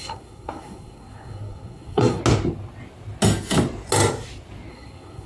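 Wooden spoon and metal mesh strainer knocking against a stainless steel pot while chickpeas are spooned in: a couple of light clicks, then two groups of sharp knocks about a second apart.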